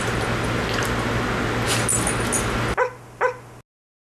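A steady low room hum with a few light taps, then two short dog yips about half a second apart.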